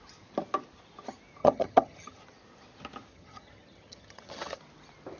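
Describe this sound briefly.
Light plastic clicks and knocks as the windscreen washer reservoir's filler pipe is pushed into its socket and handled.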